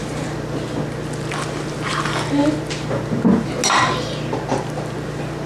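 Metal serving spoon scooping soft pot pie filling and clinking against a dish: a few faint scrapes and taps, then one sharp clink about three and a half seconds in.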